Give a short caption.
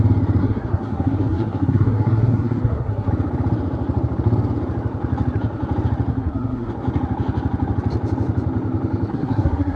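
Motorcycle engine running steadily at low speed while the bike rolls slowly along, its exhaust beat heard as a fast, even low throb.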